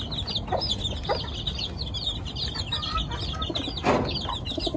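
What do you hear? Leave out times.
A flock of two-week-old chicks peeping constantly and all together, with a hen clucking now and then.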